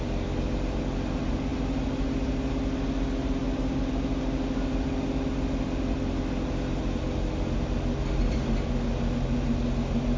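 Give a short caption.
Alexander Dennis Enviro200 single-deck bus's diesel engine, heard from inside the passenger saloon while the bus is under way, running steadily.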